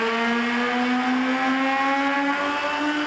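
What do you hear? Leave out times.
CNC router spindle motor whining as it engraves an MDF panel, the whine rising slowly and steadily in pitch over a rough cutting hiss.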